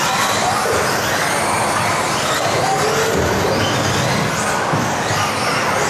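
Several electric RC off-road racing cars running together around an indoor track, their motors whining in overlapping rises and falls as they accelerate and brake, over a steady hiss. A couple of short knocks come about halfway through.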